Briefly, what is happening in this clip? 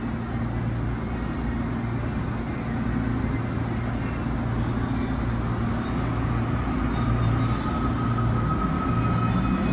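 Interior of an LRTA 2000-series Rotem light-rail car.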